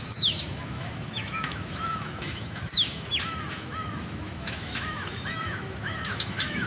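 Several wild birds calling: a run of short arched notes repeated about twice a second, building toward the end, and two loud, high, falling whistles, about one second and three seconds in.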